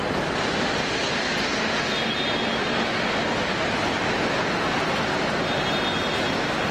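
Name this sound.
ambient noise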